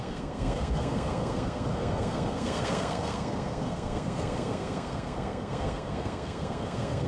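Small sea waves washing and fizzing over a flat rock shelf, with a louder breaking wash about three seconds in. Wind buffets the microphone underneath.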